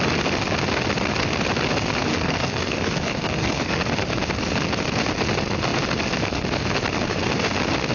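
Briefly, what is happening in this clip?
Caterham Roadsport race car at racing speed, heard from an onboard camera: the engine running hard under heavy wind rush on the microphone. The sound is loud and steady.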